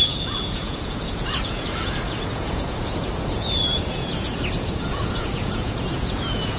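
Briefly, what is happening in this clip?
Nature ambience: crickets chirping in an even, pulsing high trill.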